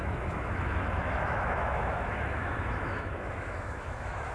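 Boeing 737 jet engines running at take-off power during the take-off roll: a loud, steady jet roar with a deep rumble underneath, easing slightly near the end.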